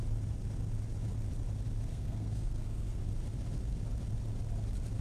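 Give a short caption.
Floatplane's engine and propeller running at high power, heard from inside the cabin as the floats run across the water.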